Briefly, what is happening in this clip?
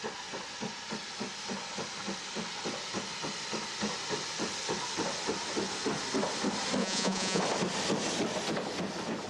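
Steam tank locomotive hauling a passenger train, its exhaust beating in a quick, even chuff over a hiss of steam.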